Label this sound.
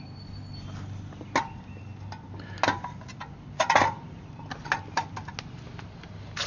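knocks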